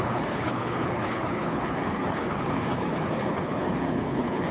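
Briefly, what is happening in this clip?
LORAM LMIX rail grinder train rolling past close by with its grinding units working the rail: a loud, steady grinding rush.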